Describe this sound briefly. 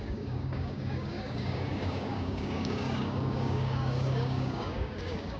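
A motorboat engine drones steadily on the water while a speedboat tows an inflatable ride tube.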